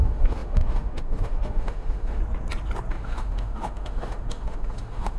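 Close-miked chewing of a spicy seafood salad, with many short wet mouth clicks and smacks.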